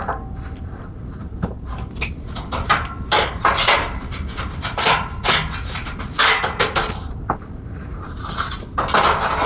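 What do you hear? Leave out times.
Irregular knocks, clanks and scrapes from handling and fitting the steel beams and parts of a welded steel shelving unit during assembly, with short bursts of sliding and scraping between the knocks.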